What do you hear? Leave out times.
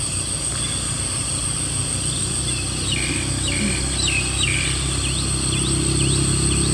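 Outdoor rural ambience: a steady high-pitched insect drone.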